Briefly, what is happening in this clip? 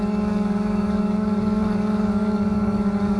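XK X380 quadcopter's motors and propellers droning, heard through its onboard camera.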